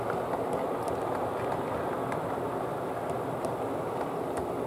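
Model train wagons rolling past on the track: a steady rolling rumble of small metal wheels on model rails, with a few faint clicks from the wheels crossing rail joints.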